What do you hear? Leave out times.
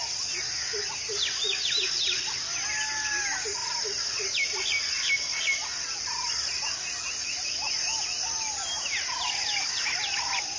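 Several birds calling over each other in short whistles, chirps and quick trills, with a few bursts of four or five low repeated notes, over a steady high-pitched drone.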